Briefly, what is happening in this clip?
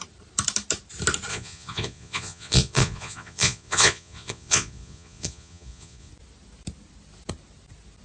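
Plastic Lego bricks and plates clicking and clattering as they are handled, pressed together and set down on a wooden tabletop.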